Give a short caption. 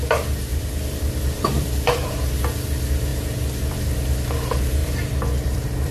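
Oil sizzling in a nonstick wok while a wooden spatula scoops out sautéed carrot and potato pieces, with scattered clicks and scrapes of the spatula against the pan.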